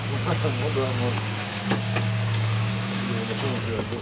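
A car engine idling with a steady low hum. The hum dies away just after the end.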